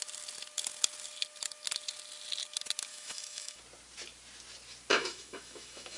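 Light clicks and taps of a screwdriver and gloved hands working on a winch's plastic relay box cover as its screws are undone and the cover is lifted off, with one louder knock about five seconds in.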